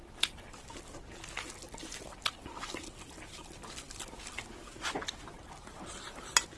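Close-up mouth sounds of a man eating rice by hand: faint chewing and wet smacks, with three sharp clicks, just after the start, about two seconds in, and a second before the end.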